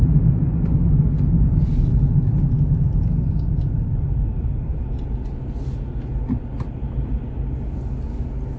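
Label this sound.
car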